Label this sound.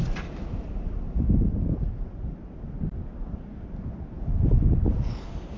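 wind noise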